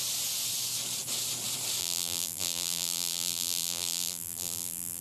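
Pop-up sprinkler head with an MP1000 rotator nozzle spraying with the zone just switched on: a steady, high hiss of water, which drops off a little before the end.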